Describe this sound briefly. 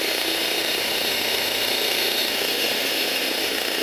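Electric motor driving the plastic gear train of a Lego Technic model's crane boom, a steady whirring and gear-meshing noise as the boom lifts.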